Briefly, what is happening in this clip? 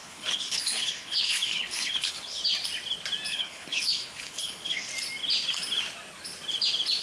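Small birds chirping steadily, with a hand squishing and stirring watery soaked rice in a steel plate. Now and then there is a sharper wet click or slap.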